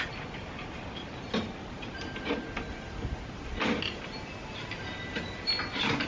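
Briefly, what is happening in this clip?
Aluminium poles of a camp kitchen's light hanger clinking and knocking as they are fitted together and pushed into the table frame: a string of sharp metallic clicks.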